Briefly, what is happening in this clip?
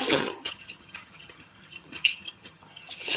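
Eating cold naengmyeon noodles.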